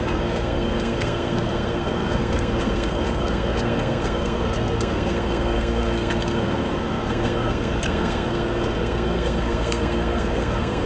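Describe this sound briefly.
A metal spoon scraping and clicking against a plate of sliced cucumber, a few faint scattered clicks over a steady background hum with several constant tones.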